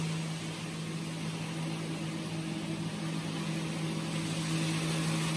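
Steady low hum of a stone-cutting machine's motor over the even hiss of cooling water spraying onto the stone block.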